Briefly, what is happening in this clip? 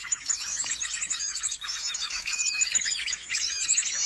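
Bird-lure recording of many small birds chirping and twittering at once, a dense unbroken chorus played from a smartphone speaker to call small birds in.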